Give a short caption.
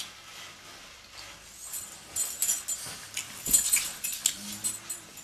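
Close-up chewing of a carne asada taco on a soft corn tortilla: wet, irregular mouth clicks and smacks, with a few short closed-mouth hums of enjoyment.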